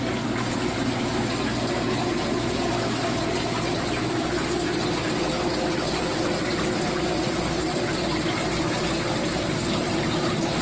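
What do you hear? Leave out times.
Steady rush of circulating water from a saltwater reef aquarium's filtration, water running through the overflow and return pump.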